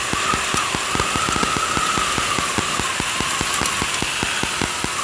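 Riding noise of a motorcycle on the move: a steady hiss with a faint wavering whine, broken by rapid, irregular low thumps of wind buffeting the microphone, several a second.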